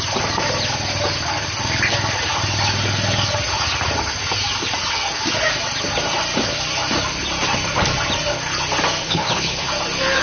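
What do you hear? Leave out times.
Chickens clucking and calling with short, high, repeated notes scattered throughout, over a steady high-pitched background tone.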